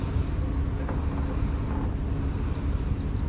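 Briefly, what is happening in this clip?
A boat's outboard motor running steadily, a low, even hum.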